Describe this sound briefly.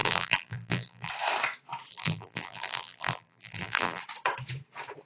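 Plastic wrapping and foil packs of 2015-16 Upper Deck hockey cards crinkling and tearing as the boxes are unwrapped and opened. It is a continuous run of irregular crackles.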